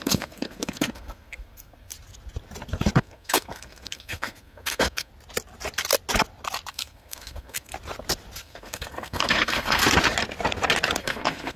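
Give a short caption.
Shiny wrapping paper crinkling and rustling as it is folded and creased around a gift box, with scattered snips and clicks of scissors.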